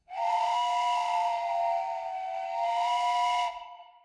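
Steam whistle blowing once for about three and a half seconds: a chord of several high steady tones over a hiss of escaping steam, cutting off and fading out near the end.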